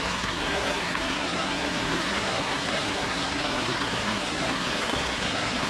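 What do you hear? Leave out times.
Steady rush of running water, even and unbroken.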